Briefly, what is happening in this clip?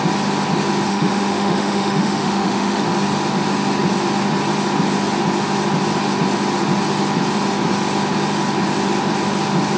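Laser cutter rastering through a stack of paper sheets, its extraction fan running.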